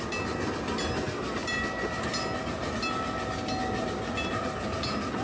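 Miniature ride-on train rolling along its track: a steady rumble of the wheels with repeated clicks over the rail joints and a faint steady high squeal.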